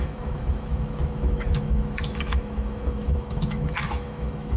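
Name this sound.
computer keyboard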